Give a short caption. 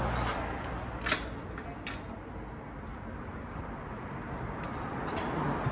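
Metal tools and parts clinking and knocking during work on the underside of a car, as its limited-slip differential is fitted.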